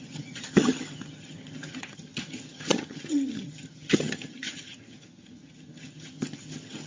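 Tennis ball struck by rackets in a rally on a clay court: several sharp hits a second or more apart, the loudest about half a second in.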